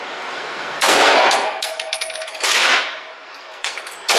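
Three rifle shots from an AR-style rifle in 300 Blackout, fired slowly about a second and a half apart, each echoing briefly in the indoor range, with light metallic clinks between the shots.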